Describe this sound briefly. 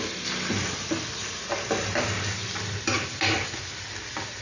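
A metal spoon stirring and scraping chopped onion and green chilli sautéing in oil in a nonstick pan, with a soft sizzle underneath.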